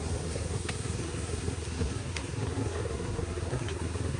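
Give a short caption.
Motorcycle engine running steadily while riding along.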